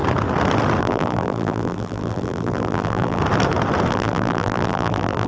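Wind buffeting a phone's microphone on a moving motor scooter, mixed with the scooter's engine and road noise; a steady, loud rush.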